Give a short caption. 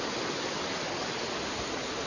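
Fast mountain creek rushing over rocks: a steady, loud rush of white water.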